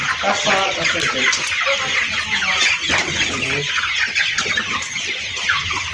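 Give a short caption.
A flock of young white broiler chickens calling all at once, a dense chatter of many overlapping high peeps and clucks.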